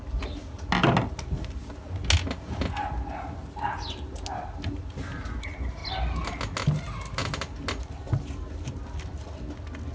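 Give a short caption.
Light clicks and knocks of a screwdriver and hands on a power drill's plastic housing while undoing the carbon brush holder screws.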